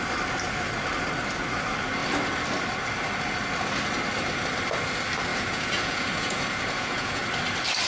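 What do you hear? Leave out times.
Kitchen work: scattered clinks and knocks of cookware and utensils over a steady low hiss.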